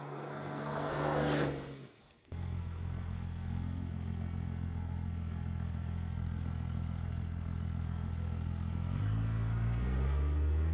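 Diesel engine of a 12-valve Cummins pickup truck driving. It grows louder up to about one and a half seconds in, then, after a cut, runs as a steady low drone. Its pitch rises about nine and a half seconds in as it accelerates, and it is loudest as it passes near the end.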